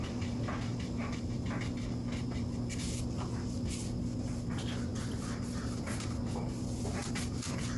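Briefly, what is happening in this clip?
Paintbrush being stroked over a wooden drawer front, a faint scratchy rubbing of bristles with many small ticks and taps, over a steady low hum.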